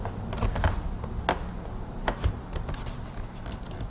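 Computer keyboard keys tapped irregularly, about eight separate clicks, over a low steady hum.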